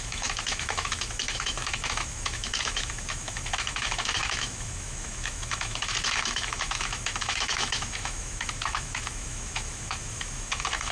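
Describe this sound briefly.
Typing on a full-size computer keyboard: irregular flurries of quick key clicks broken by short pauses.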